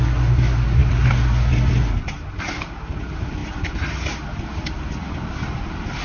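Steel shovels and rakes scraping and scooping loose asphalt mix on the road surface in irregular strokes. A steady engine hum underneath cuts off about one and a half seconds in.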